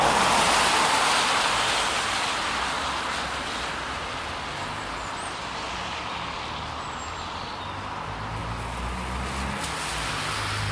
Thomas Lewis Way, Southampton, UK - 034 Traffic, Trains, Birdsong, Rain
3 February 2017